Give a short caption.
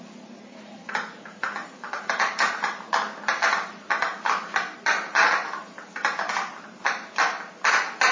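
Metal spoon clinking and scraping against a plate while stirring a soft, sticky bait dough.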